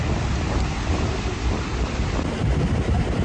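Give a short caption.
Steady beach ambience: the wash of breaking surf mixed with wind rumbling on the microphone.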